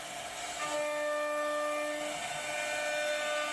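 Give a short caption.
CNC router spindle running at a steady high-pitched whine as its bit carves a wooden panel.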